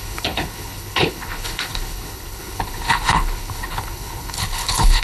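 Light handling noise: a few scattered clicks and rustles as a multimeter probe is set on a chip's pins and fingers move over the speaker's circuit board, the two clearest about three and five seconds in.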